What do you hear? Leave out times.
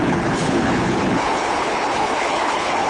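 Loud, steady aircraft and ramp-equipment engine noise.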